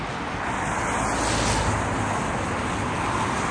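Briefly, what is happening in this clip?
Traffic swishing past on a wet road, tyres hissing on the water, under a steady rush with wind buffeting the microphone.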